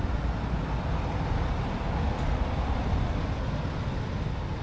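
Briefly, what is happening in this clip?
Road traffic: a steady low rumble of vehicles.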